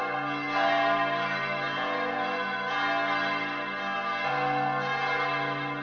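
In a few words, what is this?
church bell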